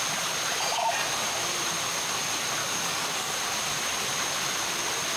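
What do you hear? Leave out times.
Rainforest stream rushing steadily over rocks.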